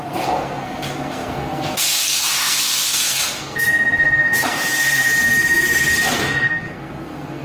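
Pneumatic door gear of a Stockholm C14 metro car at a platform: a loud hiss of air starts about two seconds in, then a steady high warning tone sounds for about three seconds over more hissing, with a couple of knocks, before it goes quieter. This is the door-closing sequence before departure.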